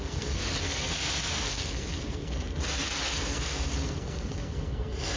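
Plastic shopping bag rustling and crinkling as it is rummaged through, in uneven spells.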